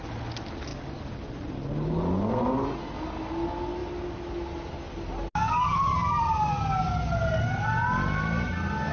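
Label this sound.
car engine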